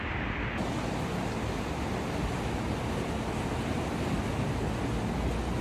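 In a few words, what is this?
noise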